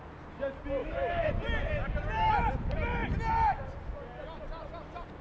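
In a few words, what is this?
men shouting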